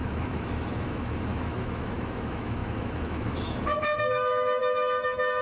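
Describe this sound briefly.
Road noise of a moving vehicle in city traffic.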